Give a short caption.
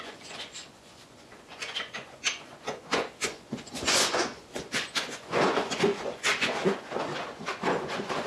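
Irregular clicks, knocks and rubbing from hand work on a small ATV: plastic body panels and their fasteners being handled as the fenders and tank cover are taken off.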